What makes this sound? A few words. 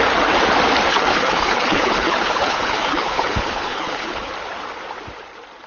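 water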